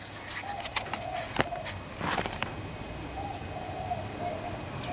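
Low, wavering bird calls repeated about three times, with a few sharp clicks and knocks in between.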